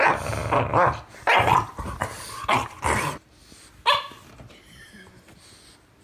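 A French bulldog and an English bulldog puppy bickering: a quick run of growling barks for about three seconds, then one sharp bark about four seconds in.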